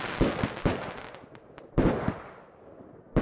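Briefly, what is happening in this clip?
Firework battery (cake) firing shot after shot.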